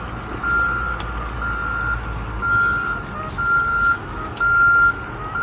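Vehicle backup alarm beeping a steady high tone about once a second, over a low rumble.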